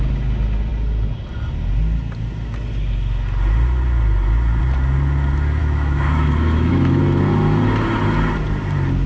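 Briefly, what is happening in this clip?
4WD engine running as it drives along a dirt track.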